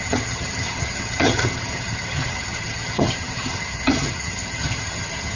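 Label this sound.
stirring spatula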